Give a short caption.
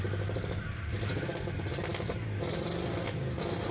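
Old pickup truck's gasoline engine firing up after repeated cranking attempts and running rough, blipped with revs while still cold with no oil pressure built up. The engine had been hard to start and was expected to be fouled with carbon and ethanol in the throttle body.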